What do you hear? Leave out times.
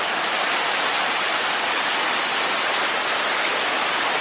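Muddy floodwater rushing in a torrent down a flooded lane in heavy rain: a steady, unbroken rush of water.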